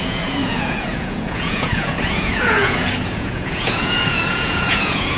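Long, high-pitched animal calls: two drawn-out, steady calls of about two seconds each, with shorter swooping calls that fall in pitch between them.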